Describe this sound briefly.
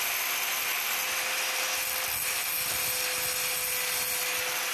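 Electric angle grinder running with a steady high whine, its abrasive disc grinding down the sharp, irregular edges of a steel mason's trowel blade. The grinding noise swells and eases as the disc is pressed on and lifted off the metal.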